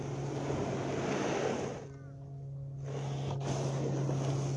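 Wind gusting across the microphone in long swells, dropping away for about a second near the middle, over a steady low hum.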